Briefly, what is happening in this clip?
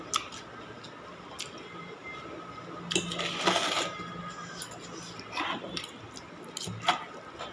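A metal fork and spoon clink and scrape against a stainless steel bowl of instant noodles, with short bursts of noodle slurping.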